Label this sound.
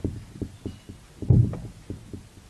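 dartboard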